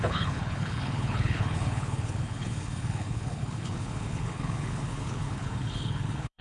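Steady low rumble of background noise with faint voices. The sound drops out for a split second near the end.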